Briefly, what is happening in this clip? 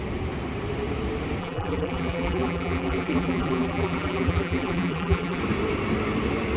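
JR 205 series electric commuter train moving along the platform, its traction motors whining with a pitch that rises as it gathers speed.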